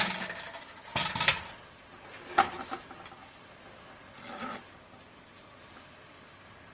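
Model-glider parts handled on a work mat: the tail boom knocking against other booms and the tail group. A sharp clatter comes at the start, the loudest sound, followed by a pair of knocks about a second later and two softer knocks and scrapes over the next few seconds.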